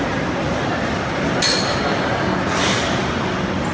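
Gym room noise with a sharp metallic clink of weights about one and a half seconds in, ringing briefly, and a fainter clink near three seconds.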